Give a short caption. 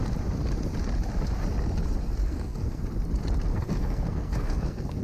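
Wind noise on a helmet-mounted GoPro microphone during a fast downhill mountain-bike descent, over the tyres on a dirt and gravel trail and the bike's steady rattle and small knocks over bumps.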